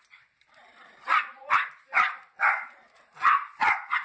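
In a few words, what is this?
dog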